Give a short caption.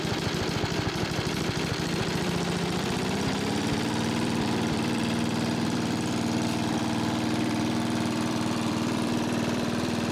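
Victa Ambassador mower's Kirby-Lauson 125cc four-stroke engine running steadily.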